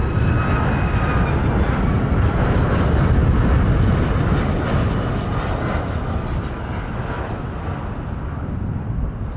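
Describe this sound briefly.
Boeing 757-200 on landing approach, its Rolls-Royce RB211 turbofans giving a deep rumble with a steady high whine.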